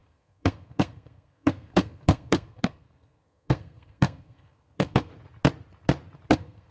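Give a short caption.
Daytime aerial fireworks bursting overhead.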